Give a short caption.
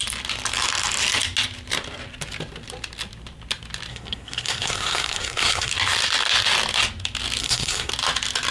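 Clear plastic packaging crinkling and rustling in the hands as a small accessory bag is handled and opened, with a few sharp plastic clicks.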